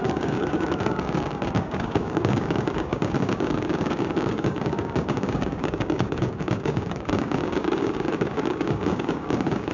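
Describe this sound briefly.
Fireworks going off in a dense, continuous barrage, with rapid overlapping bangs and crackling and no pause.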